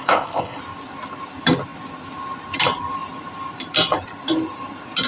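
Spatula knocking and scraping against a stainless steel pot while stirring chicken pieces into masala: about six light, irregular taps, over a faint steady hum.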